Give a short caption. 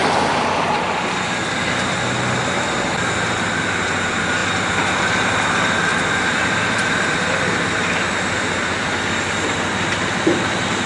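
A large engine runs steadily.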